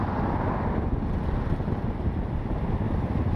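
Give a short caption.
Motorcycle riding noise: wind rushing over the helmet-mounted microphone, mixed with the Yamaha XT660Z Ténéré's single-cylinder engine running at low speed in traffic.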